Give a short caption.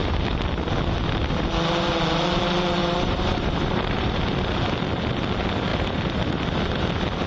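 Steady loud rushing noise from a Yuneec Typhoon H hexacopter drone in flight, its rotor wash and wind buffeting the microphone.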